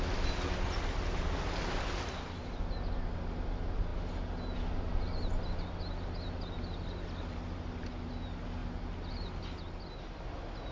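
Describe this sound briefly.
Low, steady drone of the diesel engines of a departing cargo ship and its escort tug.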